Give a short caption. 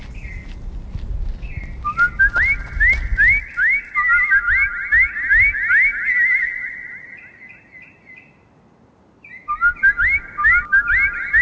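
Bird-like whistles.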